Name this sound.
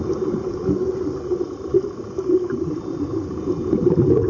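water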